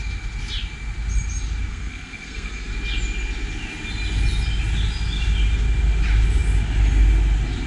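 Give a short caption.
Low rumble of wind buffeting the microphone, swelling and fading.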